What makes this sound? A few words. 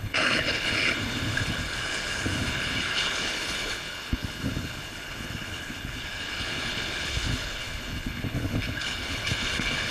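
surf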